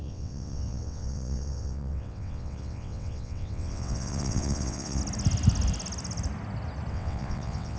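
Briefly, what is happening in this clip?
Songbirds singing outdoors, several high trilled songs coming and going over a steady low rumble.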